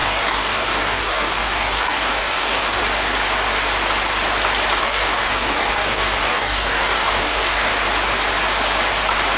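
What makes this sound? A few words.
rain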